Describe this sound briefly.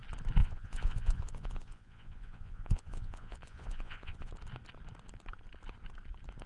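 Mountain bike rattling and clattering over roots, rocks and dirt on a fast technical trail descent: a continuous run of small knocks and rattles.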